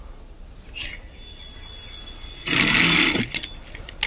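Feeder rod cast with a 60 g marker lead: line hissing off the spinning reel, a louder rush of noise about two and a half seconds in, then a single sharp click.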